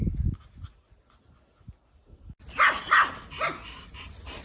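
Small Pomeranian dogs yapping: three sharp, high barks in quick succession about three seconds in, with a brief low rumble at the very start.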